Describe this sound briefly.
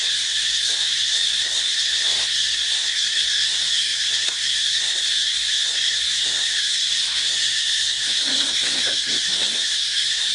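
Steady chorus of insects: a continuous high-pitched buzz that never changes, with faint short chirps scattered beneath it.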